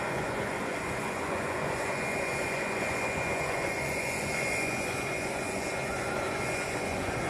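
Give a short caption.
Airliner jet engines running on the airfield.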